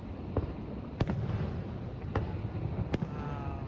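Fireworks shells bursting in the sky: five sharp bangs at irregular intervals of about a second, over the steady rushing roar of Niagara Falls.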